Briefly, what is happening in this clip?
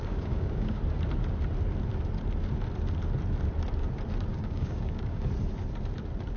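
Inside the cabin of a 2022 Lexus ES300h driving on a wet road: steady low tyre and road rumble with rain ticking lightly on the glass.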